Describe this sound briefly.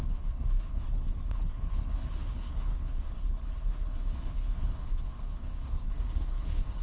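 Mercedes-Benz Citaro city bus cruising at motorway speed: a steady, heavy low rumble of its 7.7-litre diesel engine and tyres on the road, with a faint steady whine.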